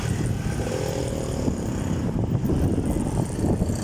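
Motorcycle riding at road speed: the engine runs steadily under heavy wind rumble on the microphone.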